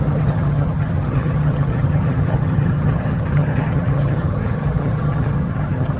Soundscapes > Urban
AMBNaut-Summer Fort Morgan Ferry near Bow Afternoon with Passengers QCF Gulf Shores Alabama Zoom H1n
Bow of the Ferry between Dauphin Island and Fort Morgan, Alabama. Summer late afternoon, engines, passengers, seagulls, wind.
field-recording, seagulls, ferry, passengers, ship